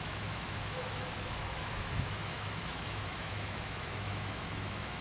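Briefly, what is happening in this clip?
Steady high-pitched insect chorus, crickets or similar summer insects, with a steady low rumble underneath.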